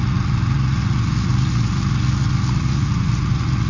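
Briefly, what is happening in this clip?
Engine on a Yanmar C30R firefighting crawler running steadily at one fixed speed while the pump drains its water tank through a fire hose.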